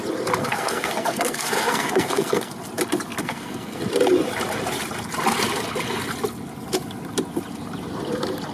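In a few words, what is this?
fishing net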